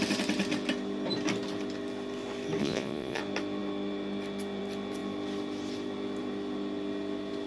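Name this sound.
sewing machine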